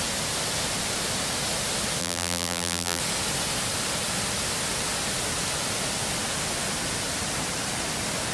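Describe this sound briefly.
Rushing water of a fast-flowing, flood-swollen river: a steady, even noise with no break.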